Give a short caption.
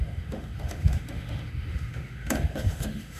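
Screwdriver working a stiff, jammed screw loose on a gas geyser's control-valve housing: faint metal-on-metal scraping and handling noise over a low rumble, with a few sharp clicks scattered through it.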